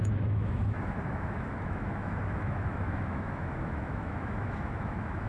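Steady outdoor background noise: an even low hiss with no distinct splashes or clicks.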